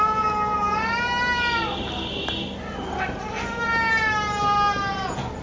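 Domestic cat giving two long, drawn-out meows, each about two seconds long, the second starting about three and a half seconds in.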